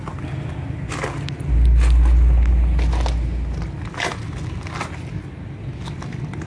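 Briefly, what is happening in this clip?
Camera-handling knocks and footsteps as a person gets out of a car and walks round it on grass.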